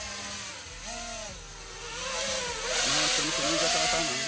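FPV drone's electric motors and propellers buzzing in flight, the pitch rising and falling constantly with the throttle. It grows louder from about two and a half seconds in, then drops away near the end.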